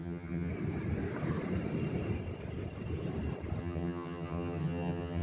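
Steady low outdoor rumble with a faint thin high tone running above it.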